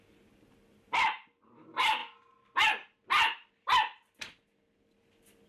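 A puppy barking five times in quick succession, about two a second, then one shorter, softer bark: barking at his empty food bowl.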